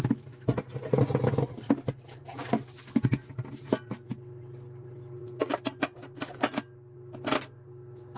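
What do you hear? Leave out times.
Dishwashing at a stainless steel kitchen sink: tap water running and splashing while a pot lid, a metal pot and a cloth are scrubbed and rinsed, with many clatters and knocks of metal dishware. A steady low hum sits underneath throughout.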